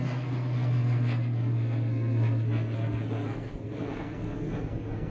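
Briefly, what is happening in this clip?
ATR 72-500 turboprop with six-blade propellers climbing out and passing low overhead.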